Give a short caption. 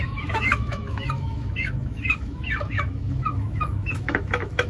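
Young Aseel chickens, about four months old, clucking with many short, overlapping calls over a low steady rumble.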